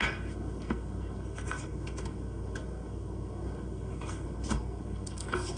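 Scattered clicks and taps of dishwasher sump parts being handled and pressed together as the new sump is fitted around the heater and motor seal, the sharpest click just after the start.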